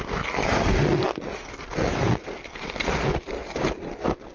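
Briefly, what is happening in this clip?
Close-miked crunching and chewing of crushed, powdery frost ice: dense, irregular crackles.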